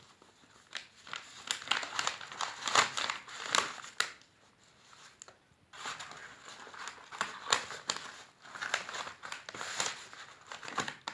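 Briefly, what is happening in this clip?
Paper padded envelope crinkling and rustling as it is handled, folded and pressed flat, in several bouts with short pauses between them.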